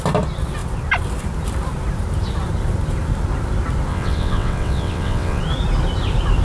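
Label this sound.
birds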